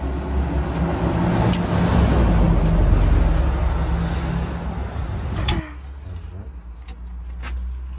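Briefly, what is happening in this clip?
A motor vehicle engine running close by.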